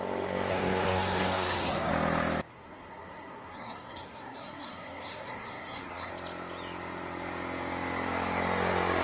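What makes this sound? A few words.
motorcycle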